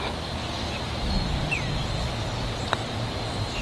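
A low, steady outdoor rumble, with a short chirp about one and a half seconds in. About three seconds in comes a single light click: a putter striking a golf ball on a short putt.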